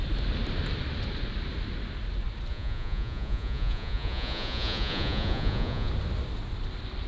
雙口, Lieyu Township - Birds and the waves
At the beach, Birds singing, Sound of the waves
金門縣 (Kinmen), 福建省, Mainland - Taiwan Border, 4 November 2014